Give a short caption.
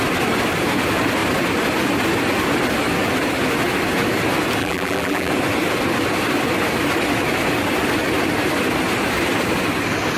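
Steady rushing background noise, an even hiss and rumble with no rhythm or pitch, holding level throughout.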